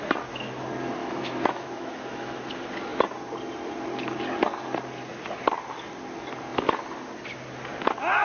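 Tennis rally on a hard court: about seven sharp racket strikes on the ball, roughly one every second and a quarter, with fainter ball bounces between them. Near the end the point finishes and the stadium crowd breaks into shouts and cheers.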